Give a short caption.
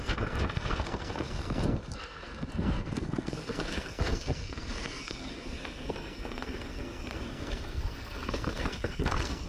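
Mountain bike ridden down rocky forest singletrack: tyres rolling over dirt, roots and rocks, with the bike rattling and knocking sharply over bumps throughout. A constant low rumble of wind on the microphone lies under it all.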